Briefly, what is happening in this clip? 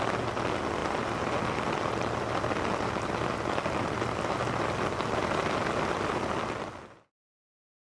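Heavy rain falling on a river's surface, a dense, steady hiss.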